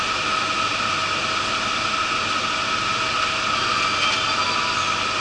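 Yurikamome rubber-tyred automated guideway train running at steady speed, heard from inside the front of the car: an even rush of tyre and running noise with a faint constant whine.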